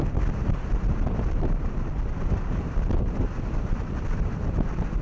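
Wind buffeting the microphone: a loud, gusty low rumble.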